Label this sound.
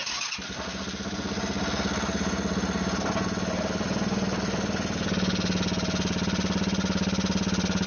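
ATV engine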